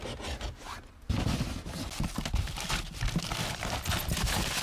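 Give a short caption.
Hands rummaging through cardboard boxes of crumpled packing paper: rustling and crinkling of paper and cardboard, with knocks from items being shifted.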